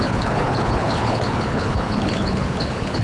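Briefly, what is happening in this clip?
Steady city street traffic noise.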